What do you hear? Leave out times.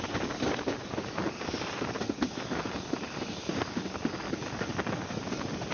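Wind rushing over the microphone held out of a moving train's carriage window, over the steady rumble and irregular clicking of the coaches running on the rails.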